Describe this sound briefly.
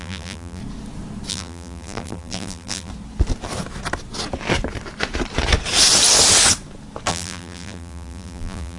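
Paper and cardboard handled by hands: a vinyl LP's jacket and printed paper insert sliding and rustling, with scattered soft knocks.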